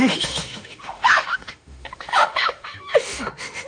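A man laughing in several short bursts, about a second apart.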